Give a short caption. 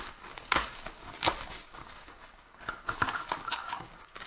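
Clear plastic wrapping crinkling and tearing in the hands as trading-card boxes are unwrapped, in irregular sharp crackles and rustles.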